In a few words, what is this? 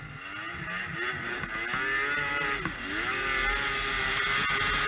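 snowmobile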